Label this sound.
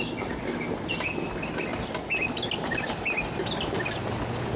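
bird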